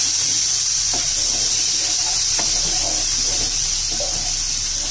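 Chopped onion sizzling steadily in melted butter in a pan, with a wooden spoon stirring and scraping it a few times.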